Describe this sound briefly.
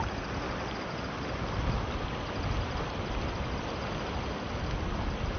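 Shallow river water flowing over stones: a steady rush.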